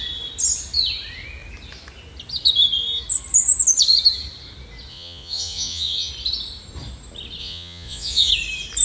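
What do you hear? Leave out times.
Small birds chirping and calling: many short, high calls, several falling in pitch, come and go throughout.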